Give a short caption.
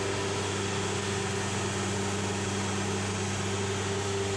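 HOMAG CENTATEQ CNC machining centre running: a steady mechanical hum with several held tones.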